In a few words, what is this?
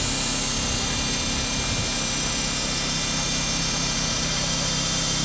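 electric railcar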